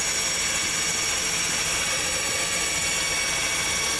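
The lifting column drive of an IBC mixing station running steadily as it lowers the mixer and its impeller shaft into the container, with an even, high-pitched mechanical whine.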